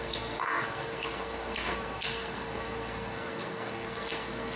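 Eating by hand: deep-fried puri being torn with the fingers and chickpea curry picked up from the plate, a few short soft crackles and small clicks. A steady faint hum runs underneath.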